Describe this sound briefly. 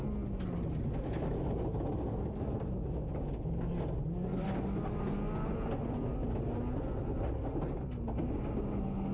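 Rally car's engine, heard from inside the car, driven hard along a gravel track. Its pitch climbs and drops sharply several times as gears change, over a constant rumble of tyres on loose stones.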